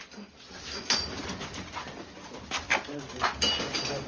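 Footsteps scuffing on a concrete floor, with several sharp clicks and knocks, the loudest about a second in and again near the end.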